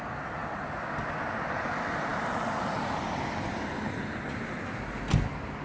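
A vehicle passing on a nearby street, a rushing noise that swells and then fades, with a single sharp knock a little over four and a half seconds in.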